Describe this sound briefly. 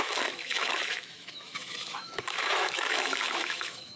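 A wet sand-cement block crumbling under squeezing hands, with gritty lumps and sand splashing into a tub of water. The crackly crumbling and splashing come in uneven surges.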